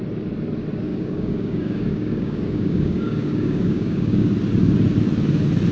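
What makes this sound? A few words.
vehicle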